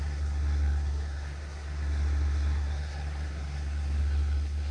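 Diesel power of a standing SRT passenger train idling: a steady, deep drone that swells and eases every second or two.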